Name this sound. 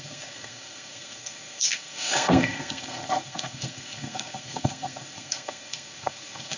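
paper handling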